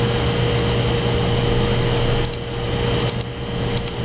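Steady hum and fan-like hiss of a computer microphone setup, with a few sharp computer mouse clicks, some in quick pairs, in the second half.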